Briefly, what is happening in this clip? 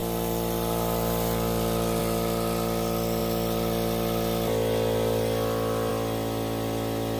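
King Canada Flex Air 20-gallon air compressor running steadily, its pump filling the tank from empty.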